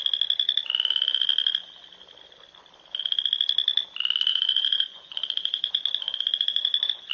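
Frog calling: a run of high-pitched, rapidly pulsed trills, each just under a second long and rising slightly in pitch, with a pause of about a second a little past one and a half seconds in.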